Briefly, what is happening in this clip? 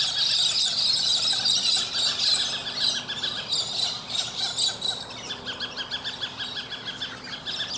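Many wild birds calling at once: a dense chorus of rapid, high chirps and chatter.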